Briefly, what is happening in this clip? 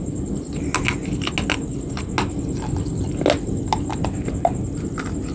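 Close-up chewing of something crunchy, with irregular crisp crunches and mouth clicks throughout.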